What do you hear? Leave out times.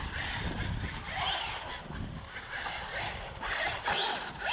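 Losi Super Baja Rey 2.0 electric RC desert truck being driven on a dirt track: its brushless motor and drivetrain running with tyre and dirt noise, rising and falling as it speeds up and slows down.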